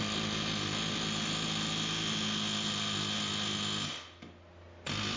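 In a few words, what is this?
air hammer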